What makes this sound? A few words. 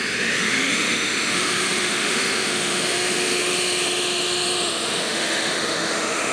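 ducted fan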